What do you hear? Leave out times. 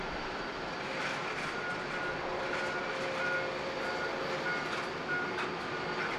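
Boeing 737-700 jet engines at takeoff power as the airliner rolls down the runway and climbs away.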